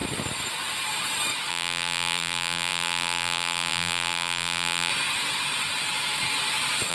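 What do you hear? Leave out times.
Large vertical band sawmill running, its blade cutting white meranti timber into thick boards: a steady, continuous sawing noise with no pauses.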